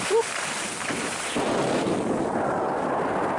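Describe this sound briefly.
Skis sliding over packed snow with wind on the microphone.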